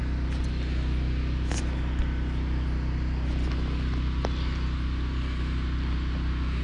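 A steady low hum that holds one pitch, with a few faint clicks.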